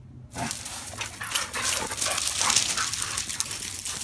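Two dogs playing rough on pea gravel, their paws scrabbling and crunching the stones as they tussle and then run off.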